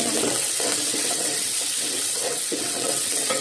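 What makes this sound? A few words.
frying onions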